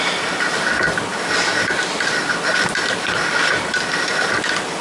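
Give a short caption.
Savage Edge rifle action being turned by hand onto the barrel threads, with a Go headspace gauge in the chamber, to set headspace: irregular light metallic ticks and faint scraping as the threads turn.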